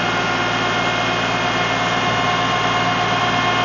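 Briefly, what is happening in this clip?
Kubota L3301 HST tractor's three-cylinder diesel engine running steadily under load as the tractor backs up and drags a fallen tree out on straps.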